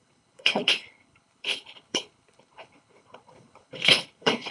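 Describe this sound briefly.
Irregular clicks, taps and knocks of a white metal flat-pack table frame being handled and screwed together by hand.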